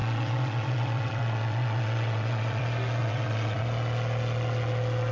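Engine idling steadily, a loud, even low hum.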